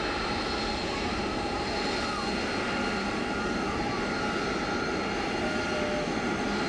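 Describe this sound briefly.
Jet aircraft engines running steadily on the airfield: a continuous rush of engine noise with several high whining tones held at steady pitches.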